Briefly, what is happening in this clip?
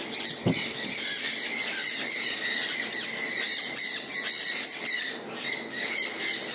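A flock of sun conures keeps up continuous shrill screeching and chattering, many calls overlapping, with a few brief knocks.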